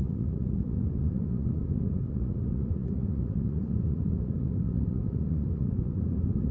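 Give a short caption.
Steady low rumble of engine and airflow noise inside an Airbus A321-231's passenger cabin, with its IAE V2500 turbofans running. There is a faint hum of steady tones above the rumble.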